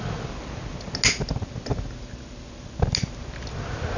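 A handheld lighter struck twice, two sharp clicks about two seconds apart with a few faint ticks between, lighting a tealight.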